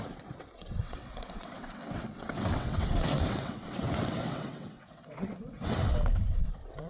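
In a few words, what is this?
goat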